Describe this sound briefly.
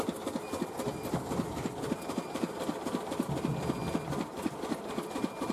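Poha (rice-flaking) machine running: a fast, even clatter of knocks from the roller and pan working the rice, with a faint short squeak repeating at a steady interval.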